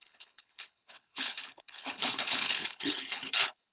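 Hard plastic model-kit sprues clicking and clattering against each other and a cardboard kit box as one is lifted out: a few light clicks, then about two seconds of louder rattling and scraping that stops suddenly.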